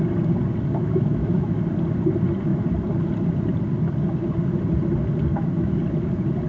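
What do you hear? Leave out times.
Muffled underwater sound of a swimming pool: a steady low rumble of water churned by swimmers' strokes and kicks, with a few dull thuds.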